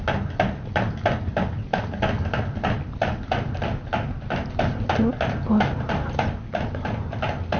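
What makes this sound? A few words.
dog drinking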